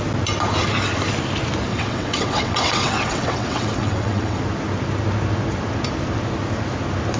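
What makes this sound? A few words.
frying food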